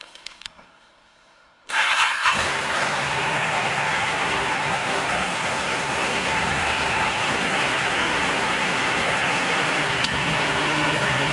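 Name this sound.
motorcycle engine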